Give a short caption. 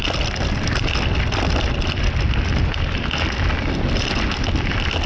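Mountain bike rolling over a rough gravel and stone track: the tyres crunch and the bike rattles in a constant run of small clicks, with wind rumbling on the microphone.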